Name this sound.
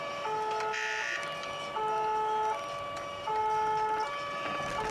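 siren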